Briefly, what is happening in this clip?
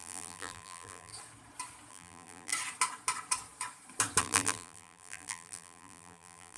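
Metal slotted spatula stirring and scraping okra, tomatoes and spices in an aluminium pot, with sharp clinks and scrapes against the pot over a light sizzle.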